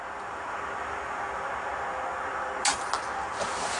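Air rifle shot about three quarters of the way through: one sharp crack, followed about a third of a second later by a fainter knock of the pellet striking the rook. Steady background noise throughout.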